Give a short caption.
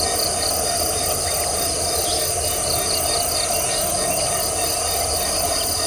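Steady chorus of insects with a rapid pulsing chirp, over a low rumble of distant diesel locomotives running.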